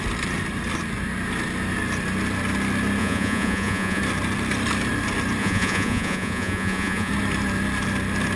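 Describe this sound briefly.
ATV engine running steadily as the quad rides up a snowy trail, its pitch rising and falling a little with the throttle, with a few sharp knocks along the way.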